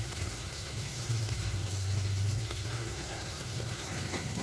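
Whole spices (cinnamon, cardamom, star anise, fennel and cumin seeds) sizzling in hot coconut oil in a pan: a steady frying hiss over a low hum.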